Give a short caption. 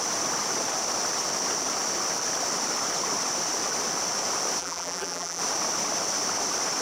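Shallow mountain stream rushing over rocks and cobbles: a steady, even rush of water with no breaks.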